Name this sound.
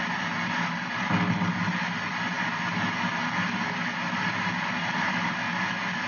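radio static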